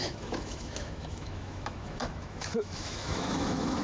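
Kayak being paddled on a river: water noise with a few light knocks, and a steadier rush of water growing louder about three seconds in.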